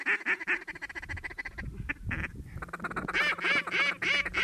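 Mallards quacking in a rapid run of short quacks, several a second, with a brief break near the middle and a louder run from about three seconds in.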